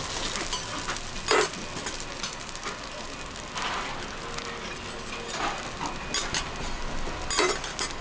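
Hamburg steak patty sizzling in oil on a flat steel teppan griddle, a steady hiss, with a few sharp metal clinks, one about one and a half seconds in and several near the end.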